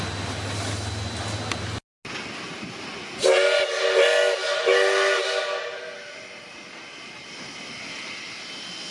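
A steady low hum cuts off about one and a half seconds in. Then a multi-note chime air horn sounds three blasts, the third one longer, before quieter outdoor background.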